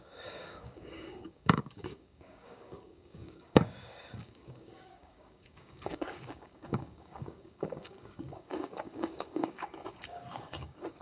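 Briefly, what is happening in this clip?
Close-miked eating sounds: fingers mixing rice with pork curry and gravy on a plate, and chewing with wet mouth clicks and smacks. A few sharp clicks stand out now and then.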